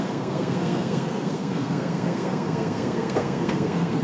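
R142 subway car running along the track, heard from inside the car: a steady rumble of wheels on rail, with a faint steady tone and a couple of brief clicks a little past three seconds in.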